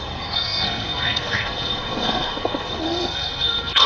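Feral pigeons close by with faint bird chirps and low coos, then one sharp knock near the end, the loudest sound.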